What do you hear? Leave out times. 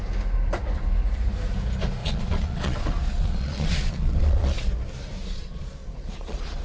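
Honda Acty mini truck's small three-cylinder engine running at low speed as the truck is manoeuvred, heard from inside the cab, with scattered knocks and clicks over the steady low rumble.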